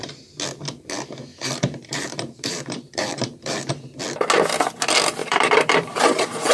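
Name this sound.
ratchet wrench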